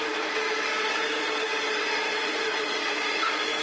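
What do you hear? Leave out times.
Freight train of coal hopper wagons rolling past on the rails.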